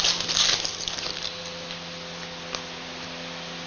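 Foil trading-card pack being torn open and crinkled, loudest in the first second and then settling to faint rustling.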